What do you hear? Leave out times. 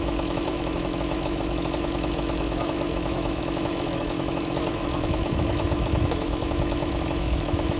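An engine running steadily at one pitch.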